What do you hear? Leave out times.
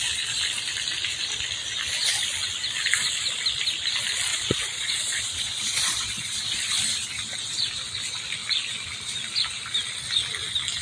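Steady hiss of splashing water from a pond spray fountain, dotted with many short high chirps.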